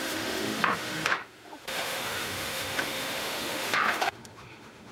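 Heavy hardwood planks being handled: two long stretches of wood scraping over wood as boards are slid across each other, with a few sharp knocks, each stretch stopping abruptly.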